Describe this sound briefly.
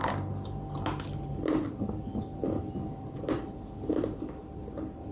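Coloured slate pencil sticks being bitten and chewed: a series of short, sharp, irregular crunches.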